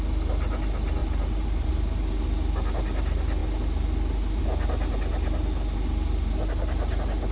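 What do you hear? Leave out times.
A coin scraping the latex coating off a paper scratch-off lottery ticket in short strokes, heard over a steady low hum.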